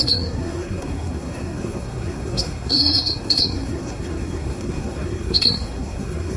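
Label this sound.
canary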